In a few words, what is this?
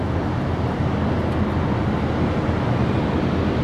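traffic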